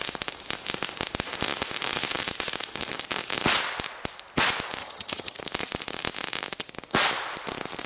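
Small ground fireworks burning on grass, crackling with a dense run of rapid pops, with louder bangs about three and a half, four and a half and seven seconds in.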